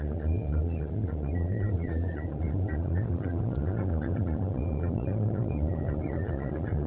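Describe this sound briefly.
Steady low road and engine drone heard inside a Jeep Wrangler Rubicon's cabin while driving at town speed.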